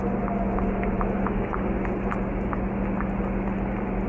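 Pot of sinigang broth at a boil, bubbling with scattered small pops and clicks, the sharpest a little past the middle, as a wooden spoon stirs through it. A steady low hum runs underneath.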